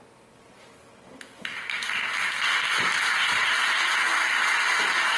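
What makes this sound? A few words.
applause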